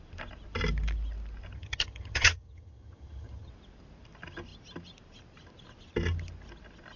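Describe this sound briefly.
American goldfinches at a mesh sock feeder, with scattered faint chirps and calls.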